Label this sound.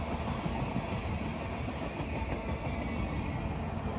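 freight train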